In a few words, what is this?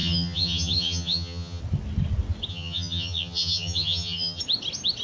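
bird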